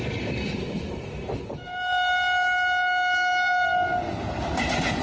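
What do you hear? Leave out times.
Express train of passenger coaches rushing past at speed, wheels clattering over the rail joints.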